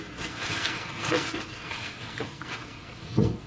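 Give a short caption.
Close-miked chewing with scattered wet mouth clicks and smacks from a person eating.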